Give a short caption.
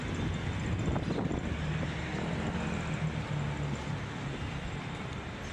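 Busy city street traffic: engines of jeepneys, buses and cars running and passing in a steady wash of road noise.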